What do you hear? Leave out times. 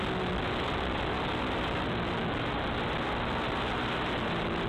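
Small dirt bike engine running under way, its pitch repeatedly rising and falling as the revs change, with heavy wind noise rushing over the microphone.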